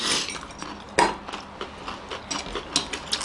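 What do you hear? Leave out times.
Forks clicking and scraping on plates at irregular moments while two people eat noodles, with a few louder scrapes or slurps.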